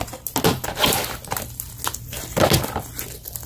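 Hands squishing and stretching slime: crackly, wet squelching with two louder pops, about half a second in and about two and a half seconds in.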